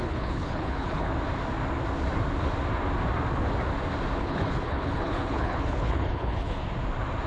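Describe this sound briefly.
Dualtron Thunder electric scooter riding along a rough lane: steady wind noise on the microphone and tyre rumble, with a faint hub-motor whine that drifts up and down in pitch with speed.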